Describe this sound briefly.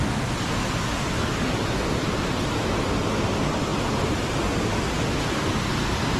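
Loud waterfall: a steady, unbroken rush of falling water.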